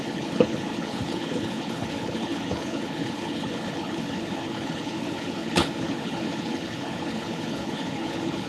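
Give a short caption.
Bread dough being kneaded by hand in a stainless steel bowl, with scattered knocks and clicks of hands and bowl, over a steady mechanical hum.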